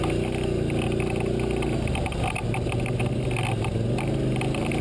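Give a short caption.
ATV engine running as the quad is ridden along a rough, muddy trail, its pitch rising and falling with the throttle, with constant rattling and knocking from the machine over the bumps.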